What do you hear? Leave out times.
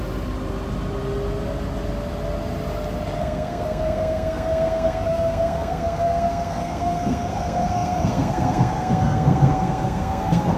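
Kawasaki–CSR Qingdao Sifang C151B electric train heard from inside the passenger car as it accelerates. The traction motor whine rises slowly and steadily in pitch.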